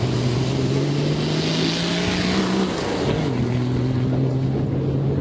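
Off-road rally 4x4's engine accelerating hard from the start on a dirt track, its pitch climbing for about three seconds, then dropping at a gear change and holding steady under load. A rushing hiss of dirt and gravel thrown up by the tyres runs through the first half.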